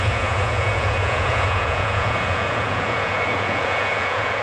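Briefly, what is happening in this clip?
Boeing 777's twin jet engines running on the ground, a steady whine over a deep rumble.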